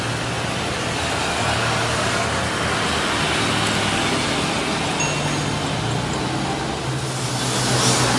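Jet airliner engines running at taxi power: a steady rushing roar with a low hum. It changes near the end, gaining more high hiss as a different jet rolls by.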